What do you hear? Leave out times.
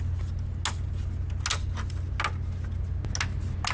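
Hard plastic van grille parts clicking and knocking, sharp and irregular, as the grille insert is handled and clipped into the outer grille. A steady low hum runs underneath.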